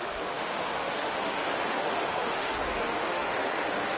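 Fast, shallow river rushing over a rocky bed and small riffles, a steady even rush of water, with a couple of soft low bumps.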